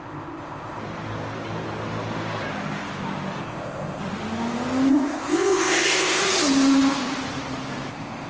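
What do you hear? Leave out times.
Street traffic.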